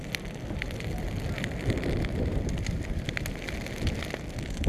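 Dry prairie grass burning in a prescribed-fire line, with irregular crackles and pops over a steady low rumble.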